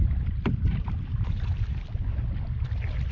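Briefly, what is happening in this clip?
Wind buffeting the microphone with a steady low rumble, over the light splashing and dripping of kayak paddles dipping into river water.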